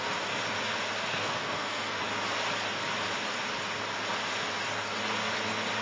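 Fishing boat running at speed: a steady low engine drone under the loud, even rush of churning wake water.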